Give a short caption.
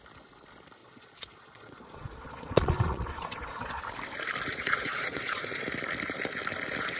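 Spring water running steadily from a pipe spout.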